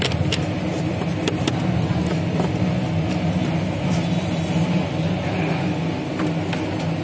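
A steady low engine hum, with scattered light clicks and taps as a plastic air filter housing cover is set in place by hand.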